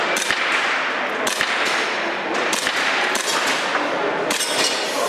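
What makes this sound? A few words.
airsoft pistol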